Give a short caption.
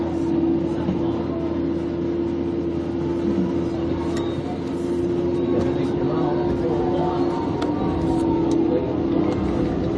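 A steady, even drone holds one pitch all through, with faint distant shouts from soccer players calling on the field.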